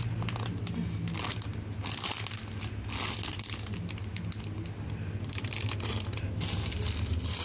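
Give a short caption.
Clear plastic packaging of squishy toys crinkling and crackling irregularly as the bagged toys are picked up and handled, over a steady low hum.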